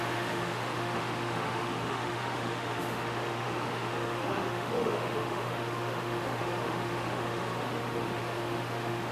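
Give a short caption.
Steady mechanical hum under an even rushing noise, the sound of aquarium pumps and fans running continuously.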